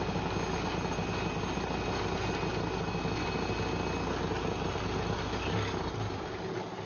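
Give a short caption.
Electric saw motor running steadily, its blade set in a cut through aluminium plate.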